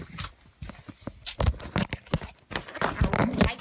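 Irregular knocks, clicks and rustling of a phone being handled and carried while walking.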